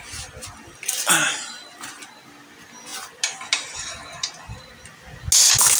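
Hammer blows on a drift driving out a motorcycle's lower steering-head bearing cup. Light taps are followed by a loud run of metal strikes and clatter about five seconds in, as the cup comes free. A short breathy exhale comes about a second in.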